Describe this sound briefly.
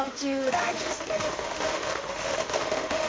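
Electric hand mixer running at raised speed, its beaters whirring through cake batter in a stainless steel bowl with a steady hum.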